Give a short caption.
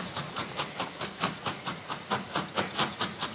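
Felting needle in a pen-style holder stabbing repeatedly into golden wool roving.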